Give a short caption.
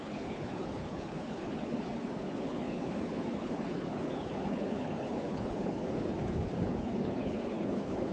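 Wind blowing across an outdoor microphone: a steady rushing.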